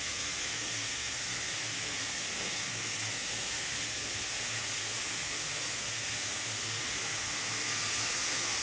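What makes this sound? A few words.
forging hammer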